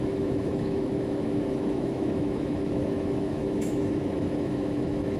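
Steady low hum of a running kitchen appliance, two even tones over a faint hiss, with one soft tick about three and a half seconds in.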